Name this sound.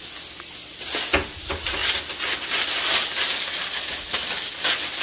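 plastic bag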